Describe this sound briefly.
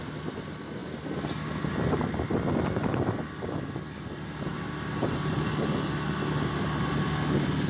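Motorcycle engine running steadily as the bike rides along, heard from the rider's seat.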